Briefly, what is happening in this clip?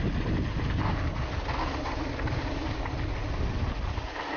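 Cross-country mountain bike riding fast over a dirt lane: steady rushing noise with a deep rumble of tyres and wind on the camera.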